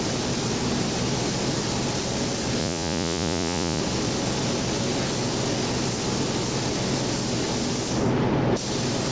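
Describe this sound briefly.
Steady machine drone with a low hum.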